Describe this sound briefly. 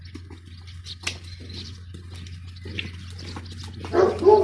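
Herd of cattle walking on a gravel road, hooves crunching and clopping on the loose stones, with birds chirping.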